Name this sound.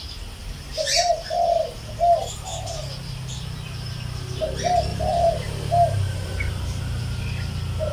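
dove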